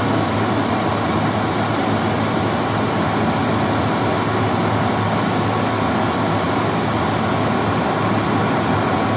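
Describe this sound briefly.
Classic bathroom hand dryer running continuously: a steady rush of blown air over a low motor hum.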